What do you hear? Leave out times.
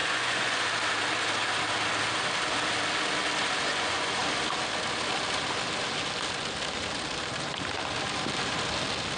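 Granular fertilizer and seed pouring from a bag into a plastic spreader hopper, a steady pattering hiss like rain on a surface that slowly tapers off.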